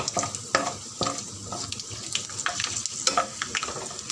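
Dried red chillies and bay leaves sizzling in hot oil in a steel kadhai, with irregular sharp crackles and pops as the whole spices are tempered, and a slotted ladle stirring them in the pan.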